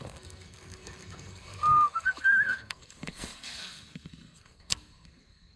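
A person whistling a short phrase of a few notes that step upward, about one and a half seconds in. It is followed by a brief whirring and a sharp click from a baitcasting reel as a cast is made and stopped.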